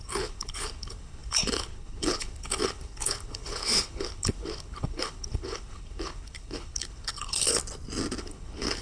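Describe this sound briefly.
Kettle-style potato chips being bitten and chewed, a crisp crackling crunch that goes on throughout, with louder crunches as a fresh chip is bitten a few times.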